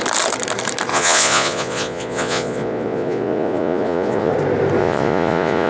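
Foil wrapper of a 2014 Tribute baseball card pack crinkling as it is torn open and the cards are pulled out, with sharp crackles for about the first two and a half seconds. After that only a low steady hum remains.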